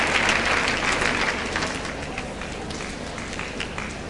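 Arena crowd applauding, the applause loudest at first and dying away over about two seconds into a low hall murmur with a few scattered claps.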